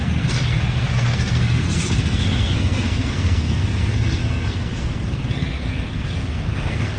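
Steady low rumble of a running motor-vehicle engine.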